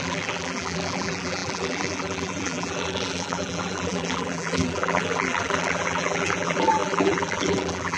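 Spinach kachori deep-frying in hot oil in a kadhai: a faint, steady sizzle and bubbling of the oil, with one sharp click about four and a half seconds in.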